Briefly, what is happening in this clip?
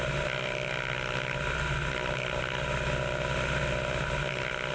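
Biplane's engine running steadily at cruise power in flight, heard from a wing-mounted camera with the rush of the slipstream over the microphone. The pitch holds even throughout.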